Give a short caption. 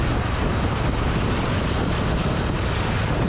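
Go-kart engine running at race speed, with heavy wind buffeting on the onboard camera microphone.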